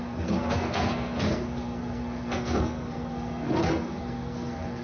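Knocks and clatters of dishes and containers being handled and set down on a kitchen counter, about seven in the first four seconds, over a steady appliance hum.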